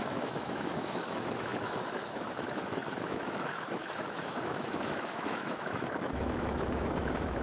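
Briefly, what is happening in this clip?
English Electric Class 37 diesel locomotive working a passenger train, its V12 engine running under power mixed with wheel and rail noise, heard from an open coach window.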